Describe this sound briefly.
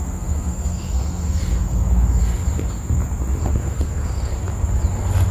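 Steady high-pitched insect drone, with many short falling chirps coming and going above a low rumble.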